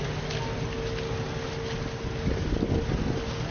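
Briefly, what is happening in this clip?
Small outboard motor on an inflatable dinghy running steadily at speed, a constant drone that wavers slightly in pitch, with wind buffeting the microphone in repeated gusts.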